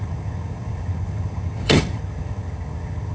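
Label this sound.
door knock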